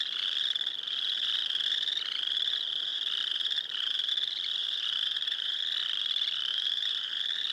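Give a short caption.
A chorus of boreal chorus frogs (Pseudacris maculata), many calling at once.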